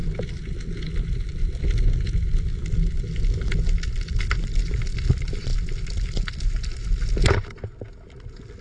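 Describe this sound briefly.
Water gurgling and splashing around the camera.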